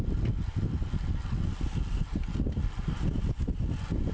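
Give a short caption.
Wind buffeting the microphone of an onboard camera on a racing bicycle at speed: a loud, fluttering low rumble.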